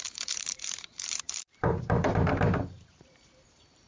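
A quick run of sharp clicks and knocks, then a louder low rumbling sound lasting about a second.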